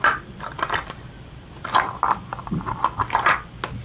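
Scattered light clicks and taps of plastic kitchen utensils being handled, a measuring spoon set and a silicone spatula picked up and moved about, with a few faint rustles.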